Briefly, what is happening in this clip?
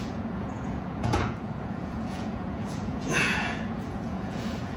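A lifter's short, sharp breaths between bench-press sets.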